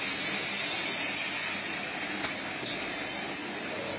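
Automatic bottle printing machine running: a steady mechanical din with hiss and a low hum, and a single light click about two and a half seconds in.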